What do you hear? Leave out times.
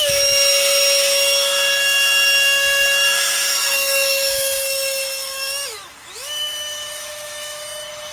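Radio-controlled model jet's ducted fan whining at full throttle.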